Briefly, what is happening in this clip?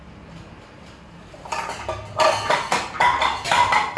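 Stainless steel pots, bowls and plates clanking and clinking as a baby handles them and knocks them together.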